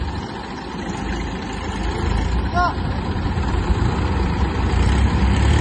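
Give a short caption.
Tractor diesel engines, a Massey Ferguson 9500 and a New Holland 3032, working hard under load while trying to tow a tractor bogged in deep mud.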